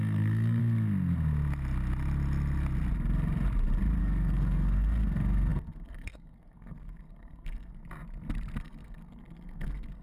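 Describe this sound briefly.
Dirt bike engine revving hard on a climb, its pitch rising and falling.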